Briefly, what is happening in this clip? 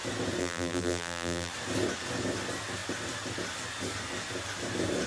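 Handheld electric mixer running, its beaters whipping butter and powdered sugar into a soft cream in a metal bowl, with an uneven, stuttering rattle as they work through the mixture.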